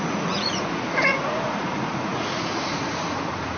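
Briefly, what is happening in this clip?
Tabby cat giving short chirping meows at a magpie it is watching, the bird-directed chirp cats make at prey.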